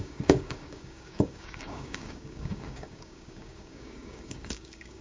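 Light clicks and taps of small wooden model-kit pieces being handled and fitted together, with two sharper knocks about half a second and a second in.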